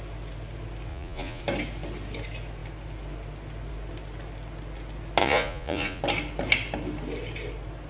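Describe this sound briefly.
A metal spoon scraping and scooping egg-and-microgreen stir-fry out of a clay pot and knocking it into a stainless steel bowl. It comes in five short bursts of scrapes and clinks.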